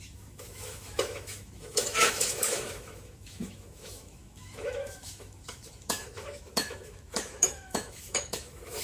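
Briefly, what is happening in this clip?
Steel rebar scraping and clinking against the metal clamp vise of a cut-off saw as the bars are slid through and the vise is worked: scattered sharp metal clicks.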